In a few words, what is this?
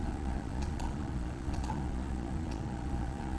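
computer clicks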